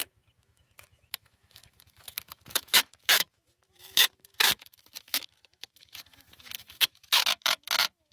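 Clear packing tape being pulled off its roll and pressed around cut aluminium cans in a string of short, sharp strokes, with the plastic wrapping rustling.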